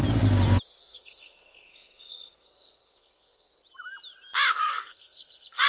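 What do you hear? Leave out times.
A motorcycle engine runs with its pitch rising and falling.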